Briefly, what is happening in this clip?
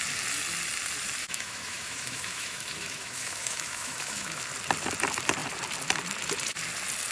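Vegetables sizzling steadily in a cast-iron skillet over a charcoal grill while being stirred with wooden chopsticks.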